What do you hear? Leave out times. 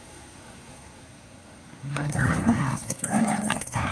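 Two dogs play-growling in rough, repeated bursts as they pull against each other on a frisbee in a tug of war.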